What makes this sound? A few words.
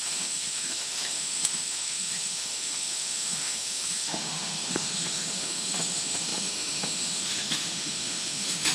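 outdoor ambience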